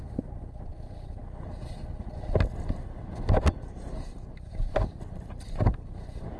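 Skis running over packed snow through moguls: a steady hiss of snow and air, broken by several sharp scraping thuds as the skis hit and edge through the bumps.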